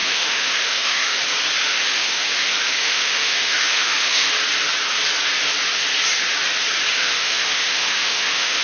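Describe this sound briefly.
Shower running: a steady hiss of water spraying.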